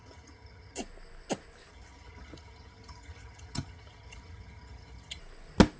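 Wet cucumber slices and drips plopping back into the watery dressing in a bowl as they are picked out by hand: about four separate short plops and taps, the loudest one near the end.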